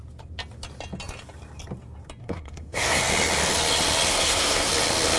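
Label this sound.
power tool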